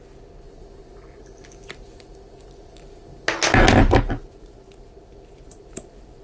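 A brief burst of handling noise, knocks and rustling lasting about a second, about three and a half seconds in, over a faint steady hum.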